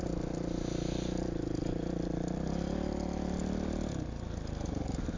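Suzuki RMX450 dirt bike's four-stroke single-cylinder engine running as the bike is ridden along a muddy track. About three and a half seconds in, the throttle eases off and the note drops to a slower, even beat.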